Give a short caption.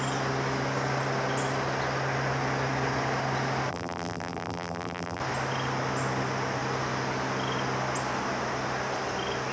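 Steady ambience of a shallow creek: a constant hiss of water, with faint short bird chirps scattered through and a low steady hum underneath.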